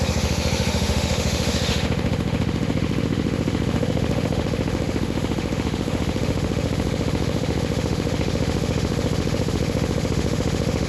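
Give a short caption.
Homemade circular saw ripping a dry teak beam lengthwise: a steady drone from the saw's drive runs under the hiss of the blade cutting through the dense wood.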